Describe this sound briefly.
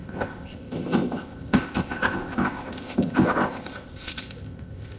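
Ribbon rustling and sliding against a cardboard gift box as it is pulled and worked at the knot, with scattered soft scrapes and light taps from handling the box.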